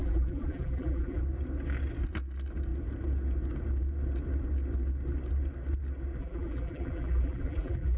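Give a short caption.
Steady wind rumble on a bicycle-mounted camera's microphone over road and traffic noise while riding, with a car following close behind.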